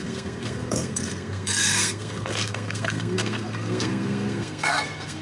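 A metal utensil clinking, knocking and scraping against a large metal pan as fried chicken pieces are stirred into a thick red sauce, with a longer scrape about one and a half seconds in.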